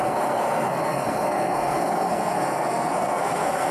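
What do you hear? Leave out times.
Propane torch burner firing a small 5-inch crucible furnace, a steady, loud rushing noise that keeps the sterling silver melt at heat for pouring.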